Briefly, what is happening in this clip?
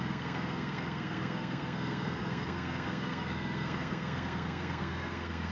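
Bajaj Pulsar NS200's single-cylinder four-stroke engine running steadily at a raised idle of about 2500 rpm.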